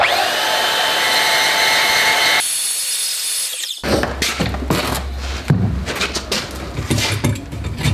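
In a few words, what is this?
band saw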